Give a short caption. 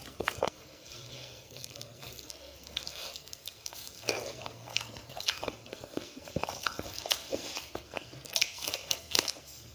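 Close-up eating sounds: a man chewing mouthfuls of rice and fish curry, with many short wet mouth clicks and smacks, and his fingers mixing rice on a metal plate.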